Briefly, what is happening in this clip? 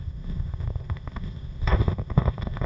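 Vehicle driving on a rough dirt track, heard from inside the cabin: a loud, steady low rumble with frequent short knocks and rattles.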